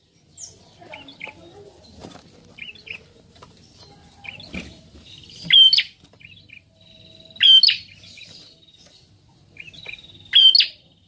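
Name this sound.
tailorbird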